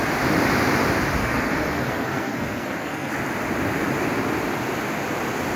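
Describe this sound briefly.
Small waves breaking and washing up a sandy beach: a steady rush of surf that swells and eases as each wave comes in.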